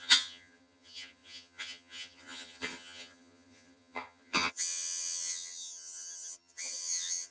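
Light clicks and scrapes of a metal pin being pushed into a plastic plug housing. About halfway through, a small power-tool motor starts with a high whine. Its pitch dips and recovers; it cuts out briefly and starts again near the end as a steady hum.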